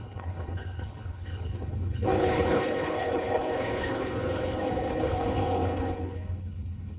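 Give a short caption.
BNSF freight train's GE diesel locomotives passing close by and sounding the air horn.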